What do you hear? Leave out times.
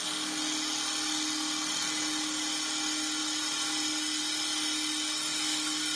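WS-L1516 double-spindle CNC wood lathe turning two wooden balusters at once, its rotary cutter heads cutting into the spinning wood. It makes a steady, even machine drone, a constant hum over a hiss of cutting.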